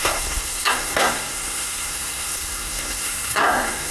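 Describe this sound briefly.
Ground beef sizzling steadily on a Blackstone flat-top griddle while a large metal spatula chops and scrapes it. The blade strikes the steel cooktop in clusters of sharp, briefly ringing clacks.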